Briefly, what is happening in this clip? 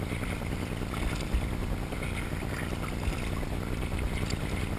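Steady splashing and lapping of choppy salt water against the bow of a paddled prototype kayak as it moves along, with a couple of faint clicks.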